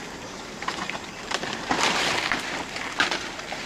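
Leaves rustling and stems snapping as leaves are picked by hand from a shrub, with several sharp clicks over a faint hiss.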